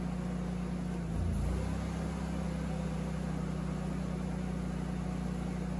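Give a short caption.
Generac Guardian Series standby generator running steadily with a low hum.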